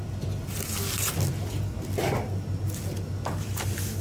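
Shrink-wrapped plastic CD jewel case handled and turned over on crumpled paper: a few brief rustles and light taps, over a low steady hum.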